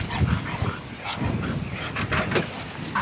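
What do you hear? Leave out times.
American bully puppies play-fighting, yipping and whining with a few short barks.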